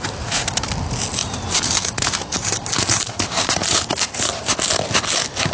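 Leatherman Rebar multitool scissors snipping through two layers of corrugated cardboard: a run of short crunching snips, several a second. The cut is forced and hard going; the blades need strong-arming through the double thickness.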